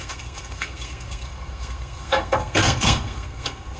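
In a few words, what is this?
fuse puller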